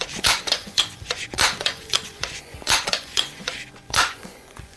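Crosman Model 140 .22 multi-pump air rifle being pumped up: four sharp clacks of the forearm pump lever, about a second and a quarter apart, with lighter clicks between them.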